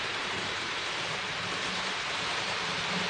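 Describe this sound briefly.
HO-scale model train running on the layout: the steady whirring rattle of the Roco DB BR 225 locomotive's motor and the wheels rolling on the track.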